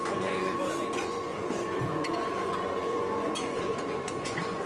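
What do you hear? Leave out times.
Buffet-counter clatter: sharp clinks of serving ladles against steel pans and dishes over a busy kitchen background, with a steady high whine of two held tones.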